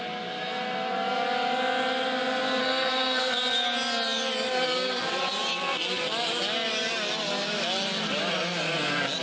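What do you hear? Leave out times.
A pack of dirt karts with Yamaha KT100 two-stroke engines racing, several engines at high revs at once. Their pitches rise and fall as the drivers come on and off the throttle around the track.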